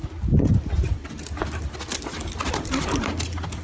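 Horse hoofbeats on the soft dirt footing of an indoor riding arena: a run of light, irregular thuds, with a louder low thump about half a second in.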